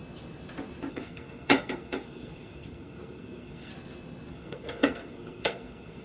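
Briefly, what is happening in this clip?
Scattered knocks and clicks from an acoustic guitar and its strap being handled and put on.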